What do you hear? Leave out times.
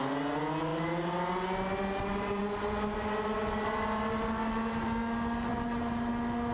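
Racing kart engine heard from an onboard camera, revving up through the gears with a rising pitch, holding high.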